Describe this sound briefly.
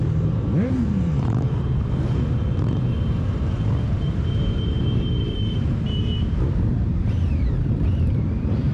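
A procession of motorcycles, cruisers, sport bikes and scooters, riding past one after another with their engines running in a steady, dense rumble. Engine pitch rises and falls as individual bikes rev and pass, and horns toot several times.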